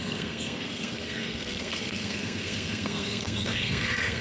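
Outdoor garden ambience: faint bird chirps over steady background noise, with one sharp click about three and a half seconds in.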